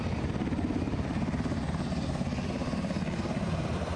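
Military helicopter in flight: rapid, steady beating of the main rotor blades over the whine and rush of the turbine engines.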